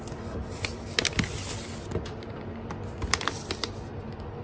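Paper shopping bag rustling and crinkling as a hand lifts a paper-wrapped gift box out of it, with sharp crackles of stiff paper about a second in and again past three seconds.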